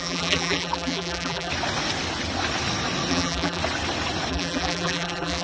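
Water of a small rocky stream rushing, a steady even hiss.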